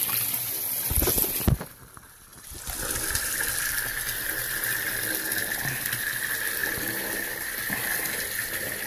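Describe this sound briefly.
Hot spring water pouring steadily from a pipe into a soaking tub, a continuous rushing splash.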